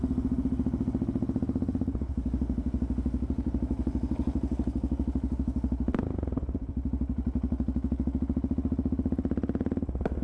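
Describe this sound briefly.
Yamaha MT-03 660's single-cylinder engine idling steadily, with a few brief knocks.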